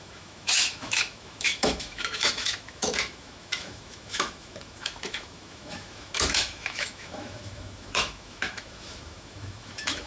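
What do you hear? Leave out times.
Irregular light metallic clicks and clinks as a T-handle hex key tightens the backstop clamp on a reed milling machine and a brass strip is handled against its steel fittings.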